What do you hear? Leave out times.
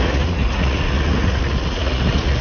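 Mountain bike running down a dirt trail: wind buffeting the microphone over a steady low rumble of tyres on the ground.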